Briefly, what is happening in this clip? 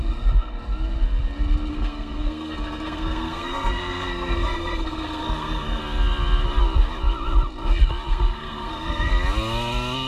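Enduro dirt bike engine under way on a trail, its pitch rising and falling as the rider opens and closes the throttle, with wind buffeting the helmet-camera microphone.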